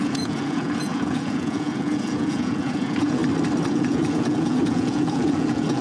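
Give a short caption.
Electric stand mixer running steadily, its dough hook kneading bread dough in a stainless-steel bowl.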